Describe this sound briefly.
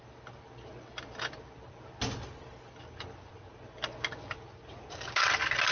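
Hard plastic Kyutama toy capsules clicking and clacking as they are handled, turned over and swapped among others like them. Scattered single clicks come first.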